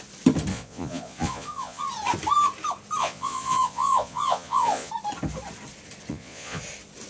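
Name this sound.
puppy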